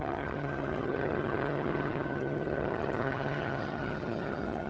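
Helicopter flying overhead: a steady engine and rotor din, with a thin turbine whine that slowly falls in pitch.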